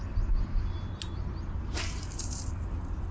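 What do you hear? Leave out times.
Steady low rumble of wind on the microphone beside a lake, with faint bird chirps and a few sharp clicks.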